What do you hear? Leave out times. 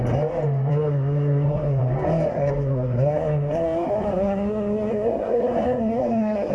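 Renault Clio Sport rally car's four-cylinder engine, heard from inside the cabin and driven hard on a stage.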